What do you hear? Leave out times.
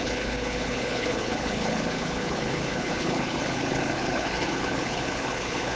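A rescue helicopter's turbine engines and rotor at lift-off power as it rises off the ground and climbs away overhead.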